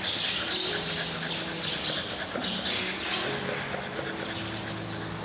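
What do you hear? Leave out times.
Dogs penned behind a chain-link fence whining and yipping in many short, high-pitched calls.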